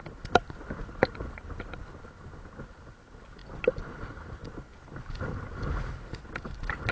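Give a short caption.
Water sloshing and slapping against the hull of a paddle craft under way, a low rumble broken by many irregular sharp splashy clicks, with a faint steady high hum underneath.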